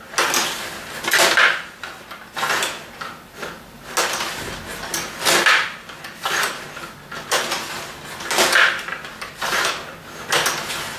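Table-hockey game being played: sharp plastic clacks and rattles of the puck against the players' sticks and the boards, and of the rods and players being pushed and twisted, about once a second.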